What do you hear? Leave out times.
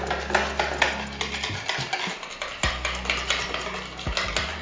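Wire whisk beating a thin flour-and-ice-water batter in a plastic bowl: a rapid, continuous run of ticking and scraping as the wires hit the bowl and slosh through the liquid.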